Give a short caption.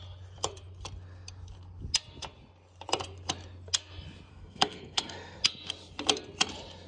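Ratchet of a hand-operated fence wire stretcher clicking as its handle is pumped along the toothed bar, tensioning a strand of barbed wire.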